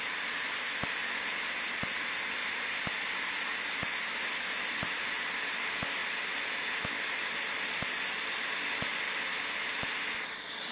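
Pulsed dye laser firing repeated pulses at a cherry angioma, a faint click about once a second, over a steady hiss that stops near the end.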